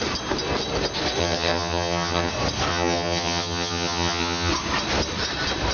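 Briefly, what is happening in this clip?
Freight cars (tank cars, covered hoppers and boxcars) rolling past close by, a steady rumble with wheels clacking over the rails.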